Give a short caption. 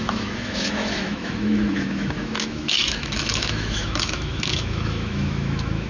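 Small plastic building bricks clicking and clattering as they are picked up, sorted and fitted together by hand, in sharp irregular clicks.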